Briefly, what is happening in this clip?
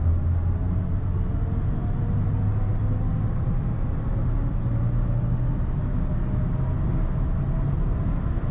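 BMW i7 xDrive60 electric sedan heard from its cabin at high autobahn speed: steady, heavy road and wind noise.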